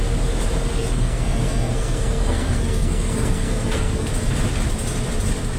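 City bus heard from inside the passenger cabin while driving: a steady low rumble of engine and road noise, with a thin whine that fades out about four seconds in.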